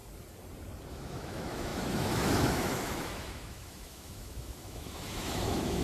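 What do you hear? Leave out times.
Small sea waves breaking and washing up over sand.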